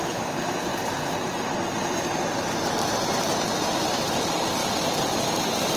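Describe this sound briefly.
Portable butane gas torches running, a steady rushing hiss of flame, with a plastic water bottle burning and crackling under them.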